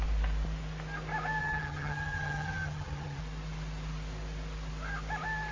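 A rooster crowing twice. Each crow lasts about two seconds, with a broken, stepped start and a long held last note; the second begins about four and a half seconds in.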